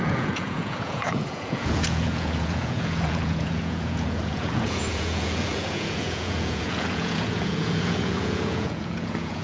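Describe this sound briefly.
Riding a bicycle along a path beside a road: a rushing noise of wind and traffic, with cars passing and sharp knocks and clicks from the ride.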